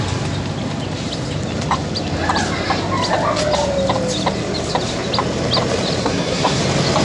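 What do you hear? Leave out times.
Caged quail chicks chirping and clicking under a loud, steady rushing noise that swells and fades.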